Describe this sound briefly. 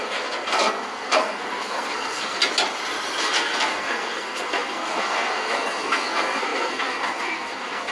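A train passing at close range, its wheels rolling and clattering over the rails with a continuous run of irregular sharp clicks and knocks.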